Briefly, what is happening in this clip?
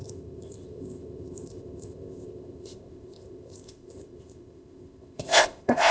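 Silicone spatula scraping thick, creamy filling out of a pan.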